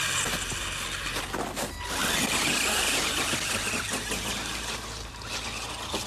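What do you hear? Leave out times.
Homemade RC buggy driving on gravel and snow: its drive motor whining as it surges on and off, with tyres churning through snow and crunching on stones.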